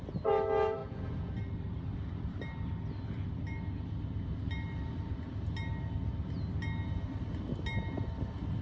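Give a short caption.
Norfolk Southern 9134 diesel locomotive leading a coal train through a grade crossing, sounding its horn.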